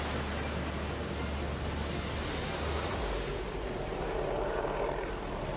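Giant ocean wave breaking: a steady, dense roar of surf and whitewater, with a low steady hum underneath that shifts pitch about three seconds in.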